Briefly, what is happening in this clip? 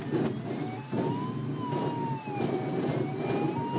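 A glider's audio variometer tone sliding slowly up and down in pitch, over the rumble and bumps of the sailplane's wheel rolling along a cracked concrete runway during the landing rollout.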